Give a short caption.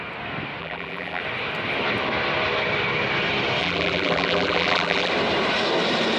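Lockheed L-1011 TriStar's three Rolls-Royce RB211 turbofan engines at takeoff power during the takeoff roll and lift-off.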